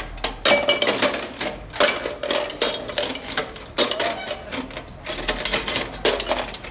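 Irregular metallic clinks and knocks, about two or three a second, from hands and a cranked steel bar working on an inline diesel injection pump held in a vise.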